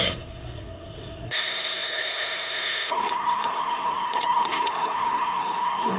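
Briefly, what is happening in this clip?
Workshop tool sounds on a steel part: scattered clicks and knocks.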